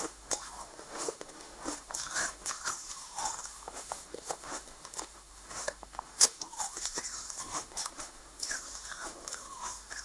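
Close-miked chewing and crunching of a crisp pink corn-cob-shaped sweet treat, a steady run of irregular crackles with one sharper crunch a little past halfway.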